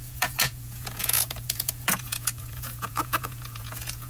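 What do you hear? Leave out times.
Irregular sharp plastic clicks and taps from rubber-stamping work: clear photopolymer stamps, plastic ink pad cases and a hinged stamping platform handled on the work table. About a dozen louder clicks stand out over a steady low hum.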